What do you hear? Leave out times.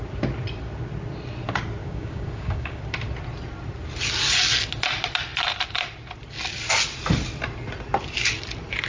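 Kitchen handling sounds.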